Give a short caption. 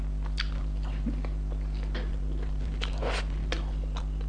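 A person biting and chewing soft ice cream bread buns close to the microphone: many small wet mouth clicks.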